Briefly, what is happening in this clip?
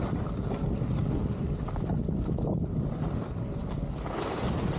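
Wind rushing over the microphone during a downhill ski run, a steady low buffeting.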